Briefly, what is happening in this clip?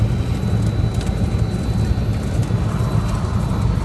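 Piston engine and propeller of a single-engine high-wing light plane droning steadily, heard from inside the cabin as it rolls along the runway.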